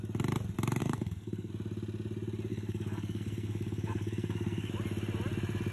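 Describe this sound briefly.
Suzuki LT125 quad's 125 cc single-cylinder engine running.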